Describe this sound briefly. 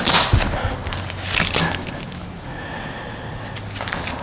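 Irregular sharp clicks, taps and crackles as a three-way light switch, just pulled out of its wall box, is handled and turned over, its plastic body and metal mounting strap knocking and the wires rubbing.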